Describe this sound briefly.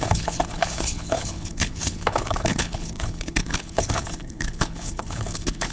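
Pressed blocks of gym chalk mixed with baby powder, cornstarch and baking soda being squeezed and crumbled by hand: dense crackling crunches and powdery scraping.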